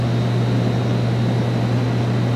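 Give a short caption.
A steady low hum with an even hiss, unchanging throughout: the room's background drone.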